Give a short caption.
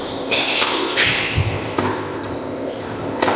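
Squash ball being struck by rackets and thudding off the court walls, with rubber-soled shoes squeaking sharply on the wooden court floor.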